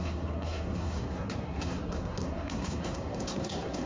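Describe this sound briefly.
Samoyed's claws clicking and tapping on a tiled floor as the dog moves about, light irregular clicks, over a low steady hum.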